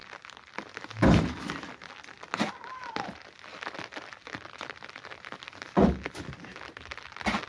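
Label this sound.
impacts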